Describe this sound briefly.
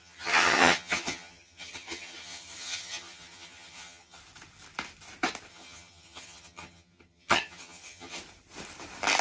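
Bubble wrap and foam packing wrap crinkling and rustling in irregular bursts as wrapped crockery is unwrapped by hand.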